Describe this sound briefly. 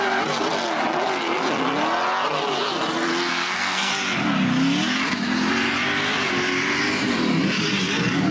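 The turbocharged LS V8 of a Nissan 240SX drift car revs up and down over and over while its rear tyres squeal and skid through a drift.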